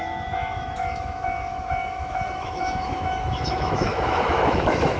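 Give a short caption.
Japanese level-crossing warning bells ringing steadily as a Saikyo Line electric commuter train approaches.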